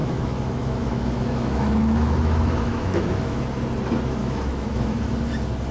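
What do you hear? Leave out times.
Petrol station fuel dispenser pump running steadily as fuel flows into a halftrack's tank, with a couple of light clicks.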